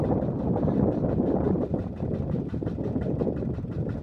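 Kubota walking tractor's single-cylinder diesel engine running hard with a rapid, steady knock while the machine is stuck in deep mud.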